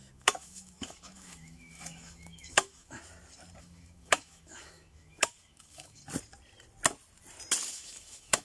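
Machete chopping into a wooden branch, eight sharp chops at uneven intervals of about a second.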